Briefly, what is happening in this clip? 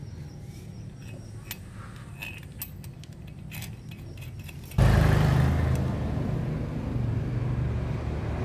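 A few faint clicks of tools being handled.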